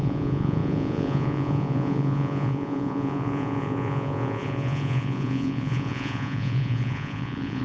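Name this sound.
airplane engine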